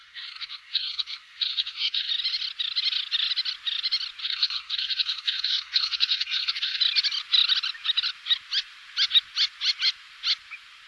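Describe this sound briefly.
Little terns calling.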